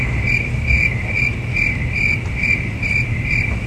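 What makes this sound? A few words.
cricket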